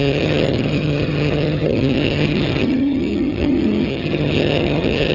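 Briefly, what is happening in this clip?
Dirt bike engine being ridden hard, revving up and dropping back again and again as the rider works the throttle and gears, heard close up from the bike.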